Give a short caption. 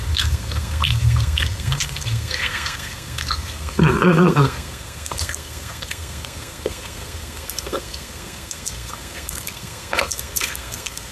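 Close-miked chewing of a bite of battered fried whiting, with crunches and wet mouth clicks.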